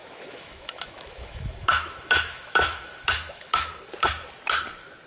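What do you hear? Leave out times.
Wooden baton striking the spine of a Fallkniven F1 fixed-blade knife to drive it down through a stick of hardwood.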